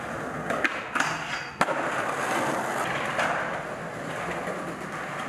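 Skateboard wheels rolling on concrete, with a few short clacks and one sharp crack of the board about two seconds in.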